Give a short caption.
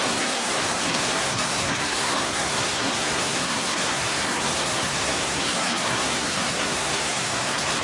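Water of a waterfall cascading down over rocks: a steady, loud rushing noise with no change.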